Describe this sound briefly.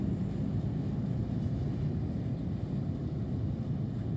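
Empty tank wagons of a freight train rolling past on a steel railway bridge, the wheels clicking over rail joints over a loud low rumble.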